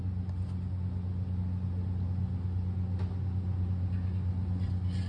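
A loud, steady, low-pitched mechanical drone, the constant running noise of commercial kitchen equipment around the pot of frying onions, with a faint click about three seconds in.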